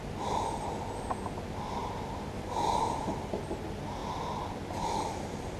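A person breathing quietly close to the microphone: slow breaths every second or two, with a few faint clicks in between.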